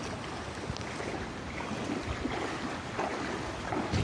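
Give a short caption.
Steady rushing noise of wind and water.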